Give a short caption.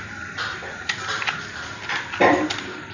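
Plastic Pyraminx (pyramid twisty puzzle) being turned rapidly by hand: an irregular run of light clicks and clacks as its faces and tips are twisted.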